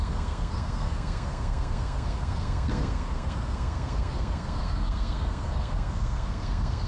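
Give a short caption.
Park ambience: small birds chirping on and off over a steady low rumble.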